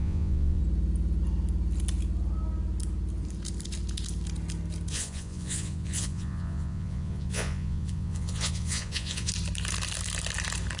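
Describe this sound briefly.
Sticky squelches and soft clicks of glittery slime being stirred and squeezed out of a plastic piping bag.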